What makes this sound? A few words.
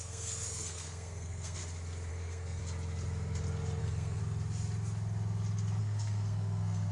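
engine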